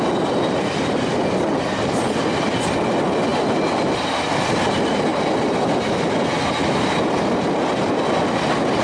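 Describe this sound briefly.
VIA Rail's Canadian, a long train of stainless-steel passenger cars, rolling past at speed: a loud, steady rumble of wheels on rail.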